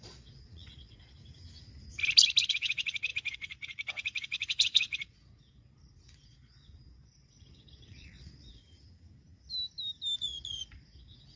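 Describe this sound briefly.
Caged flamboyan songbird giving a chattering call: three long bursts of a fast, buzzy rattling trill, loud and even, with a few short falling chirps and single notes between them. A faint, steady high-pitched tone runs under it.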